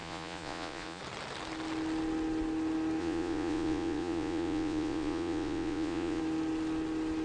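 Mercury outboard motor on a small aluminium boat comes up to speed about one and a half seconds in and runs at a steady pitch, over heavy rain hitting the river.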